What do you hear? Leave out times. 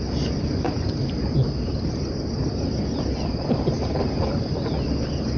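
Insects trilling steadily at a single high pitch, over a low background rumble, with scattered small clicks.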